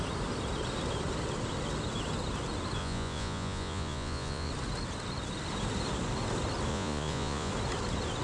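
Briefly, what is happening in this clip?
Wind buffeting the microphone over surf breaking along a rocky shore, a steady rushing noise.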